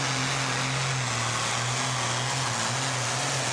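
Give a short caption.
John Deere classic super stock pulling tractor's turbocharged diesel engine running flat out under load while it drags the sled. It makes a loud, steady drone whose pitch holds nearly level, wavering only slightly.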